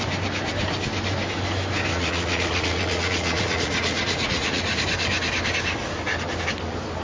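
A paintbrush scrubbing back and forth on canvas in quick, even strokes, several a second, dying away about six and a half seconds in.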